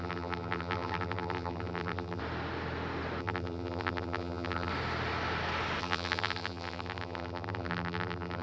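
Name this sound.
engine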